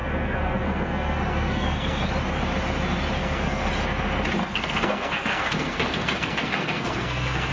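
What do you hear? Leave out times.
Heavy machinery running steadily, with wood cracking and splintering as logs are fed into a drum wood chipper's rotating toothed drum.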